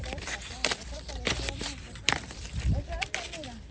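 Guava leaves and twigs rustling and crackling in short irregular clicks as a hand pushes through the branches, with faint voices in the background.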